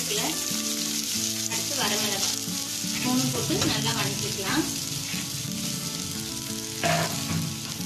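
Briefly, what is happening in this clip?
Chopped onions, dried red chillies and curry leaves sizzling in hot oil in a steel kadai while being stirred, with occasional scrapes and taps of the spatula on the pan. This is the tempering stage of a sundal.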